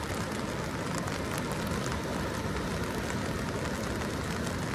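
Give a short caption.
Rain crackling on an umbrella overhead, a steady dense patter of drops, over a continuous low rumble.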